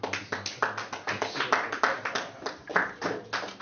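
A few people clapping their hands: a quick, irregular run of sharp claps that thins out near the end.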